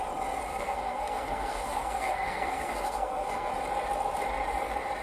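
1/10-scale RC crawler's electric motor and gear train whining steadily as it crawls over sandy dirt mounds, the pitch lifting a little now and then with the throttle.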